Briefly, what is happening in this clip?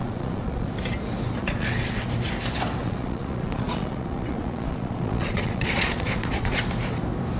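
Metal spatula scraping against a baking sheet as baked sugar cookies are lifted off, in scattered light scrapes and taps.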